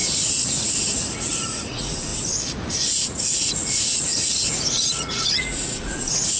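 Forest insects singing in a steady, shrill, high-pitched chorus that breaks off in many brief gaps, with a few faint short bird notes.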